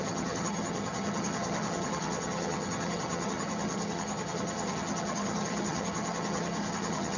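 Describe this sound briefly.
Round-column mill-drill running steadily with a 12 mm end mill taking a 0.5 mm cut in steel plate: a constant motor hum under the even hiss of the cutter in the metal as the table is fed by hand.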